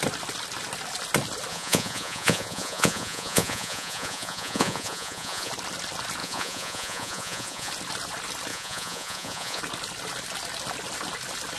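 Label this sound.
water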